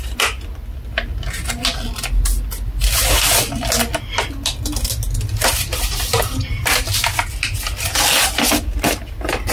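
A sheet of A4 paper being folded and creased by hand: intermittent rustling and crinkling, with short crackles as the folds are pressed down.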